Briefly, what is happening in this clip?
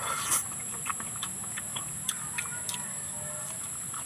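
Close-up eating sounds: scattered soft clicks and smacks of chewing, and fingers picking at rice and vegetables.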